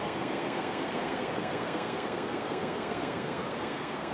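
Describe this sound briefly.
Steady shoreline ambience of waves washing on the shore with wind, an even rush of noise without distinct breakers.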